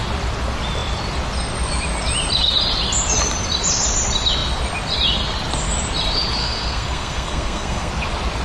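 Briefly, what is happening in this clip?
Small birds chirping in short, high calls scattered throughout, over a steady low outdoor rumble.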